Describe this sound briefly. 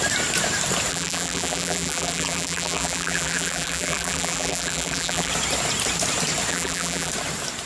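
Rain falling.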